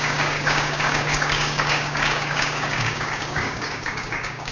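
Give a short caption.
Audience applauding: a roomful of people clapping steadily.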